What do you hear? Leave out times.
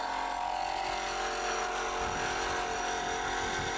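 Old brick and tile cleaning machine running steadily.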